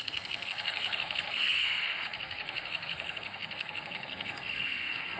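Battery-powered light-up toy sniper rifle firing: a continuous, rapid buzzing rattle that holds steady and cuts off near the end.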